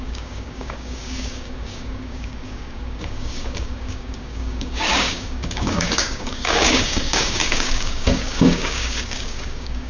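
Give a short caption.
Hands opening a trading-card box.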